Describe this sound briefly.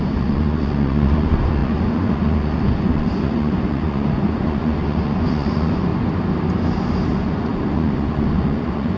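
Car interior.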